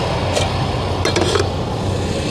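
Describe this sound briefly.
Wooden spatula tapping and scraping in a steel pot of rice.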